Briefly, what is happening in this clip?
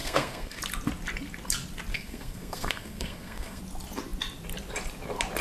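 Two people eating meat-filled khinkali dumplings close to the microphone: soft biting and chewing with many small wet mouth clicks.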